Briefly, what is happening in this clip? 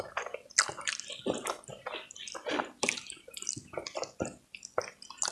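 Close-miked mouth sounds of eating saucy instant noodles: wet chewing and lip smacks throughout.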